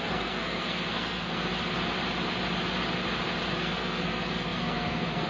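Excavator's diesel engine running steadily, heard from inside the operator's cab, with a deep, unchanging drone.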